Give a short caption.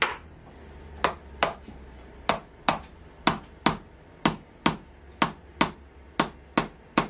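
Tok Sen hammer massage.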